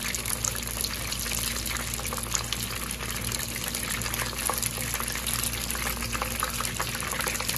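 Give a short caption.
Batter-coated chicken strips deep-frying in oil in a frying pan on a low flame.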